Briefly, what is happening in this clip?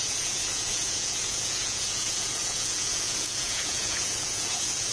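Tomato wedges sizzling in hot oil with onions and spices in a frying pan.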